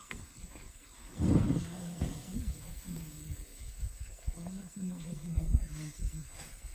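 A low-pitched voice making a run of short, held tones from about one and a half seconds in until near the end, loudest at the start.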